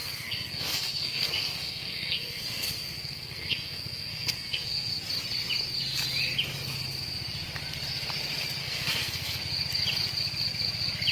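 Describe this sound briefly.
Insects trilling steadily at a high pitch, the trill breaking into rapid pulses in stretches, with scattered short high chirps and a few faint knocks.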